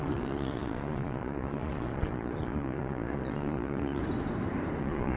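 Steady rushing rumble of a distant weir with a heavy volume of floodwater pouring over it, with a few faint bird chirps.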